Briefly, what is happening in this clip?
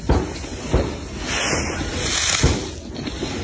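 Fresh powdery snow crunching as a hand scoops and squeezes it.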